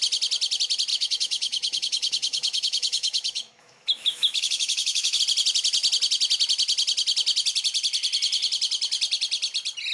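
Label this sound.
songbird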